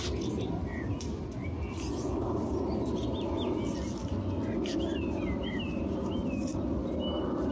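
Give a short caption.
Outdoor woodland sound.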